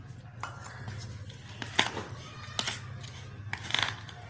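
Spoon stirring semolina and curd batter in a plastic bowl, with a few sharp scrapes and knocks about 2, 3 and 4 seconds in, over a low steady hum.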